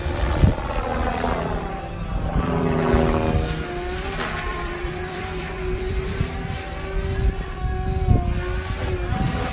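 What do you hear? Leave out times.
SAB Goblin 500 Sport electric RC helicopter flying overhead.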